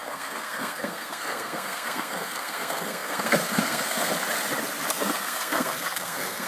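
Ponies wading and trotting through shallow water, their legs splashing steadily.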